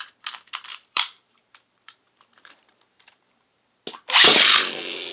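Hard plastic clicks of a Beyblade launcher being handled. About four seconds in comes a sudden loud rasp, then a whir that fades, the sound of the launcher's gear being spun.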